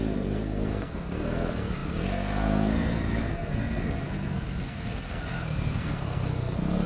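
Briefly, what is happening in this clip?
Motorcycle engine ridden along a dirt trail, its pitch rising and falling over and over as the throttle is opened and closed, heard close up from the rider's camera.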